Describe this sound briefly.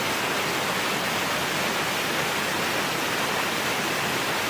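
Small waterfall splashing down onto rocks, a steady even rush of falling water.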